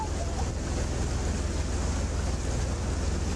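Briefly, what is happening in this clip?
Wind buffeting the microphone on a moving river tour boat: a steady low rumble with a rushing hiss over it that swells and dips with the gusts.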